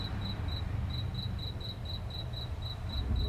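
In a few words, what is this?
cricket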